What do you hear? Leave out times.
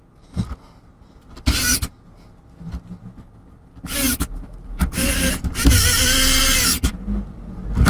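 Electric precision screwdriver driving screws in a laptop's plastic base, in about a dozen short runs, its small motor rising and falling in pitch with each one.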